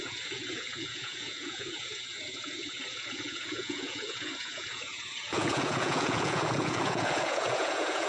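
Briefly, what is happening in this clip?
Water rushing and splashing steadily past a concrete wall.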